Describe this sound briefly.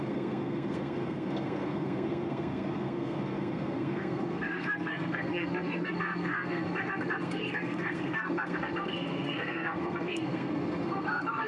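Steady cabin drone of a Boeing 737-800 in flight, the hum of its CFM56-7B engines and the airflow heard from a window seat over the wing.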